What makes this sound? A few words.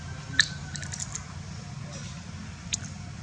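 ambience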